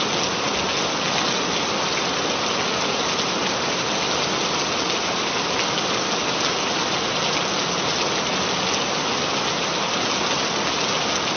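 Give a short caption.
A steady, even hiss with a few faint ticks in it.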